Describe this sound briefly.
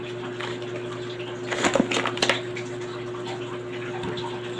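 A vacuum-packed brick of raw white rice in clear plastic being handled and turned over: scattered crinkles and taps.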